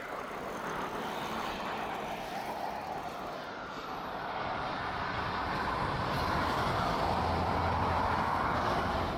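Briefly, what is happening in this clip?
Road traffic noise from a dual carriageway below.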